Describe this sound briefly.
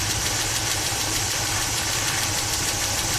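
Chevy 350 small-block V8 idling steadily with the air cleaner off. It has a top-end noise that the owner takes for a bad valve rather than lifter tick, and hopes is only old gas.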